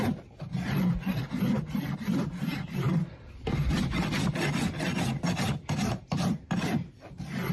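Farrier's rasp filing the hoof wall of a large Shire cross horse in quick, even back-and-forth strokes, about two or three a second, with a short pause a little after two and a half seconds in. The rasp is dressing off flare and rounding the bottom edge of the wall so it won't chip.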